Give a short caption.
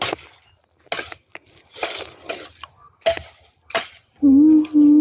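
Bamboo being cut or broken.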